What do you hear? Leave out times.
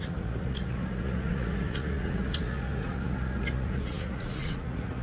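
Fingers mixing rice and egg curry on a stainless steel plate: scattered small clicks and scrapes, over a steady low hum.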